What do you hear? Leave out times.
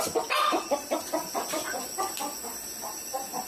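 A chicken clucking in a run of short, quick notes.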